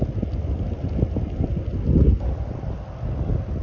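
Wind buffeting the microphone of a camera on a moving e-bike's handlebars, a low rumble with frequent small knocks and rattles from the ride, swelling briefly about two seconds in.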